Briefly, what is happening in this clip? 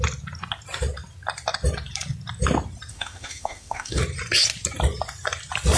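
Two cats eating wet food from a plastic tray: irregular chewing clicks and wet smacks.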